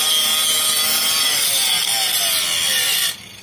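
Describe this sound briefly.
Angle grinder grinding down the weld bead on a steel rear axle housing, a steady loud grinding hiss of disc on metal.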